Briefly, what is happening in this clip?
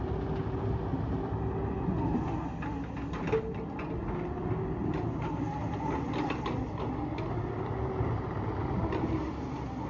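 JCB 86C-1 midi excavator running with its diesel engine under load and a hydraulic whine that repeatedly rises and falls in pitch as the machine is worked. Scattered short knocks and clanks come through over the top.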